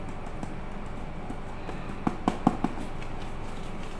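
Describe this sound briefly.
Hard plastic of a Cadbury Dairy Milk Lickables cup and lid being handled: faint scattered clicks and crinkles.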